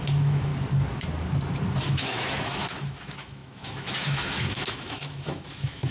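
Short sharp clicks as the plastic clips of a Samsung Galaxy S Advance's inner back panel are pried loose, then louder scraping rustles about two seconds in and again around four seconds as the panel is worked free of the phone.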